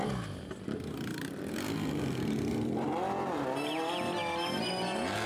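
Motorcycle engine revved up and down again and again, its pitch rising and falling repeatedly from about two and a half seconds in, after a stretch of quieter mixed engine noise.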